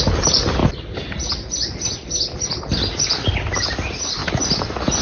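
A small bird chirping over and over: a quick series of short high chirps, several a second, with a soft rustle of outdoor background beneath.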